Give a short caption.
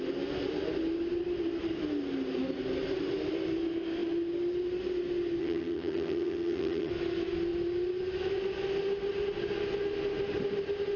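Electric go-kart motor running at speed: a steady whine that dips in pitch and climbs back several times as the kart slows for turns and accelerates out, over tyre and track noise.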